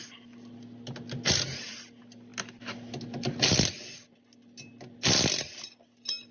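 Cordless impact wrench running in short bursts about every two seconds as it spins out the bolts holding the exhaust cross member.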